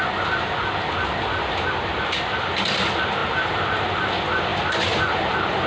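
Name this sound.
clothes rack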